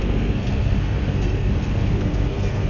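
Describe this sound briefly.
John Deere tractor's engine running steadily under load while mowing hay, heard from inside the cab.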